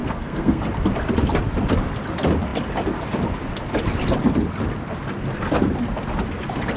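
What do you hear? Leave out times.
Wind buffeting the microphone, with water lapping and slapping against the hull of a small aluminium dinghy in irregular short knocks.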